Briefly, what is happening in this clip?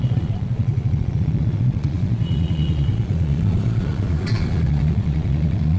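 Street traffic dominated by motorcycle engines running close by, a steady pulsing rumble.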